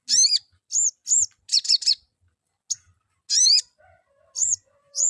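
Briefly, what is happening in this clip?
Male olive-backed sunbird (sogon) chirping.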